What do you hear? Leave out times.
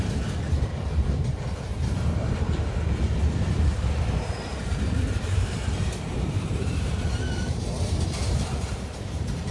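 Freight train of Norfolk Southern gondola cars rolling past: a steady, loud rumble of steel wheels on the rails.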